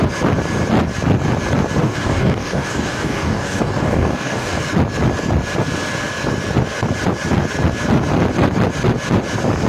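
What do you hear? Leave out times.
Hair dryer blowing hot air close by to heat-shrink a new plastic wrap onto an 18650 battery: a steady high motor whine under an uneven, fluttering rush of air.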